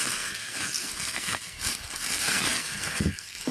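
Plastic bubble wrap crinkling and rustling as it is handled and pulled out of a cardboard box, with a steady run of small crackles.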